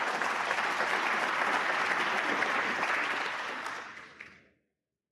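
Snooker crowd applauding a player's break, steady clapping that fades away about four and a half seconds in.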